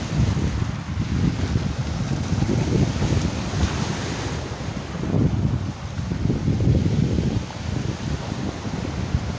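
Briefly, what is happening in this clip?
Small waves washing in and out over a pebble beach, the surf swelling and ebbing.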